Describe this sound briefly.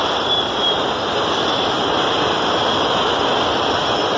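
Freight train of autorack cars passing at close range: steady, loud noise of steel wheels rolling on the rails.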